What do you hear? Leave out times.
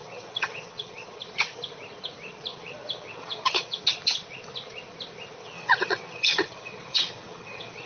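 Insects keep up a steady high-pitched drone.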